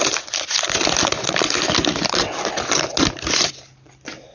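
Waxed-paper wrapper of a 1989 Fleer baseball card wax pack crinkling and tearing as it is torn open by hand, a dense run of crackles that stops about four seconds in.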